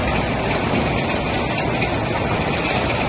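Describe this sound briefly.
Automatic inline oil-filling line running, with steady mechanical noise from the conveyor and machine, broken by a few short clunks.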